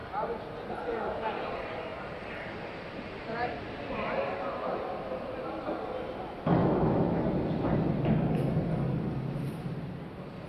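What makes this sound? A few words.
splash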